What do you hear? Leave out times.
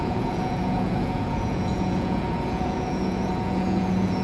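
Power cable extrusion line running during a test run on 4 mm² cable.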